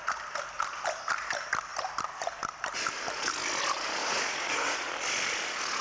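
A fast, even run of sharp clicking knocks, about four a second, each with a short ring, stopping about two and a half seconds in; then an uneven hissing, rustling noise.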